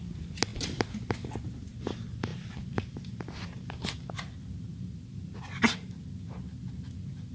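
Havanese puppy scuffling and rolling on carpet, with soft snuffling breaths and many small scuffs, and one louder huff of breath about five and a half seconds in.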